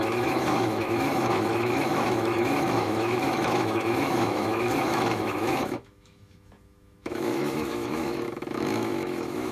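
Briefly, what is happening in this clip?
Modified toy washing machine running a wash, its small electric motor whirring steadily as it turns the drum with water and a single item inside, with a regular rhythmic churn.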